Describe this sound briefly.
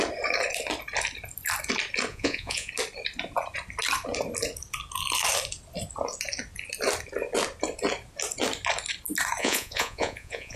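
Close-miked chewing and biting of breaded chicken nuggets, with many irregular crunches and crackles.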